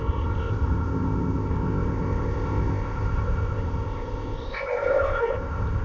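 Steady wind and engine noise from a KTM Duke 390 single-cylinder motorcycle riding at road speed. A vehicle horn sounds once for about a second near the end.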